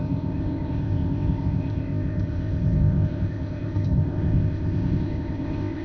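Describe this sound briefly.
Diesel locomotive running under load as it pushes a snowplow through drifts.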